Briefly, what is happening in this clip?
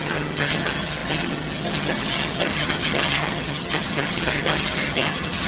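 Empty coal hopper cars of a freight train rolling past, with a steady rumble and a continuous run of wheel clacks over the rail joints.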